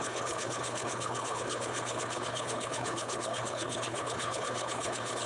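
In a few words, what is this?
pencil sharpener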